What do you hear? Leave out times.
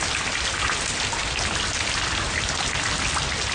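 Steady rain falling.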